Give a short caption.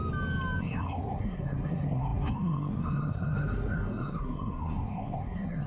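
Fire engine's siren wailing.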